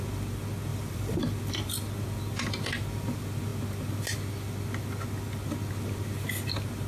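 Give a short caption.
Small metallic clicks and scrapes of a screwdriver and long-nose pliers tightening the stiff screw and nut of a chassis-mounted connector socket, the screw binding on paint on its thread.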